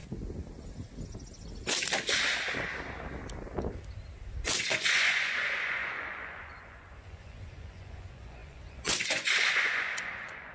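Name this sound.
rifle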